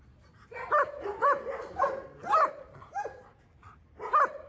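German Shepherd barking repeatedly: a quick run of about five barks, a short pause, then two more near the end.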